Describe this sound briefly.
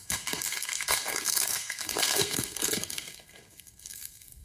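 Bursts of crinkling and crackling handling noise from hands working soft clay on slime and handling a plastic-wrapped container.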